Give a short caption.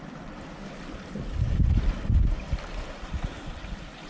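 Sea water lapping among shoreline rocks.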